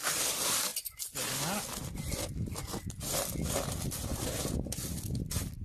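Fingers raking and scraping wet sapphire wash gravel across a sorting table: a continuous gritty rattle and scrape of small stones being spread out.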